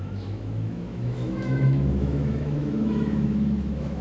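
A motor vehicle engine running, with a steady low rumble and its pitch rising in the second half as it revs.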